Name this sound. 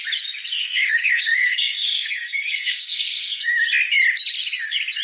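birds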